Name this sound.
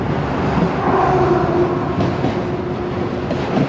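freight train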